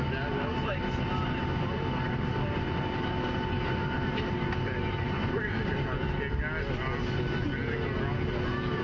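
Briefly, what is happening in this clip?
Boeing 757 cabin noise while taxiing after landing: a steady engine hum with a few constant tones and a faint high whine, holding an even level throughout.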